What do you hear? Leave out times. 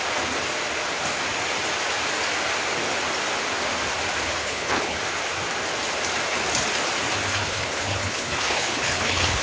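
Steady heavy rain pouring onto a yard, paving and palm foliage, an even hiss.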